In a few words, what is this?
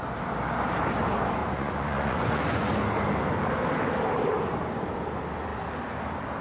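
wind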